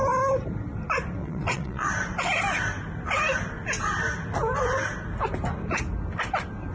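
A cat chattering at the window: a short pitched call at the start, then a long irregular run of quick clicking chirps, a few each second.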